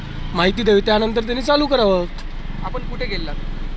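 A man speaking in short phrases, over a steady low hum of vehicles.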